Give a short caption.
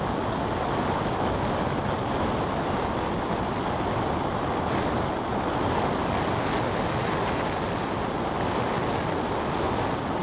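Steady rush of airflow over the cockpit of a small aircraft in flight, an even noise with no distinct engine note.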